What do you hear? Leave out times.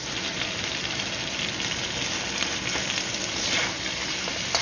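Chicken pieces and onion sizzling in a hot wok while a metal spatula stirs and scrapes them, with scattered clicks of the spatula against the pan.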